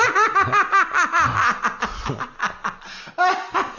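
Men laughing loudly in quick repeated bursts, thinning out about two seconds in, then a fresh burst of laughter near the end.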